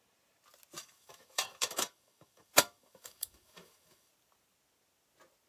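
Trading cards and a metal Yu-Gi-Oh card tin being handled: a run of light clicks, taps and rustles, with one sharp click about two and a half seconds in, then only a few faint ticks.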